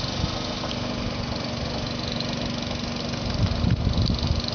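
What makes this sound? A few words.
boat engine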